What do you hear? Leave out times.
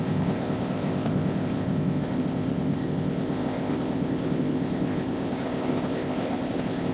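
Steady engine and propeller drone of an aircraft, heard from inside the cabin.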